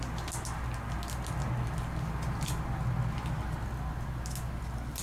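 Scattered light clicks and rustles of trading cards and their packaging being handled, over a steady low hum.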